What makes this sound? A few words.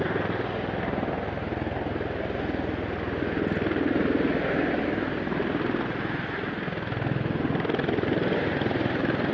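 tiltrotor aircraft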